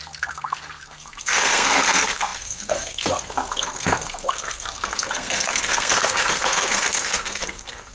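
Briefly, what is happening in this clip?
Water sloshing and splashing in a tub as gloved hands stir and rinse sliced raw potatoes, with a plastic basin scooping and pouring water.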